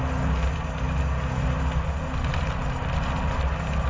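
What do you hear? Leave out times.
Jet boat running at speed: a steady, loud engine drone under a continuous rushing noise of wind and water spray.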